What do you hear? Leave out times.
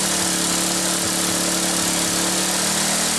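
Tecumseh engine of a Wolf Garten Cart Tec ride-on cart running steadily.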